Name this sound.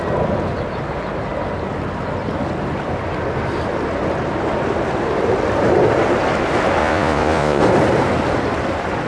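waves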